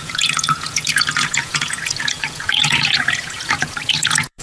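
Water drops dripping and plopping at an irregular pace, as raindrops falling onto water, cutting out for a moment near the end.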